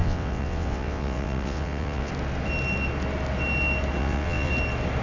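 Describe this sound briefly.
Blizzard wind rushing over the microphone.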